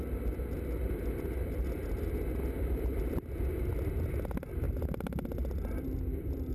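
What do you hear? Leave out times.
Honda Civic Type R (FD2) 2.0-litre four-cylinder engine heard from inside the cabin, its pitch climbing and dropping back several times as the car is driven hard, over heavy road rumble.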